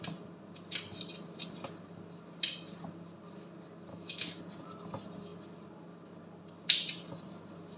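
Large raw shrimps being cleaned by gloved hands in a plastic basin: short, crisp crackles and snips of shell being broken and pulled away, about eight separate bursts, the loudest about two and a half seconds in and again near the end.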